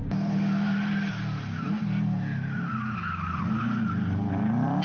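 Hill-climb race car taking a hairpin: engine revs rising and falling as it brakes and accelerates, with tyres squealing through the middle of the turn.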